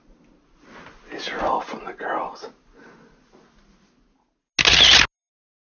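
A camera shutter click, loud and under half a second long, about four and a half seconds in, marking a cut to still photographs. A low murmured voice comes before it.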